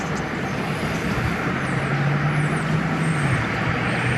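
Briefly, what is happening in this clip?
A motor vehicle going by.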